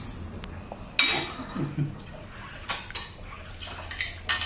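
Fork and snail shells clicking and tapping against a dinner plate, a series of short sharp clinks at irregular moments.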